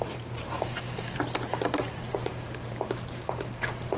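A person chewing a mouthful of food, faint, with soft irregular mouth clicks and smacks about two or three times a second.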